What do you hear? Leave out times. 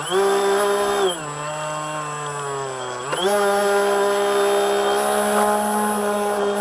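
Water-cooled brushless electric motor of a radio-controlled model boat whining at a steady pitch.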